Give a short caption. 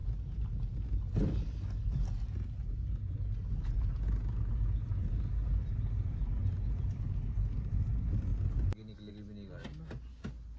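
Road and engine noise inside a moving car's cabin.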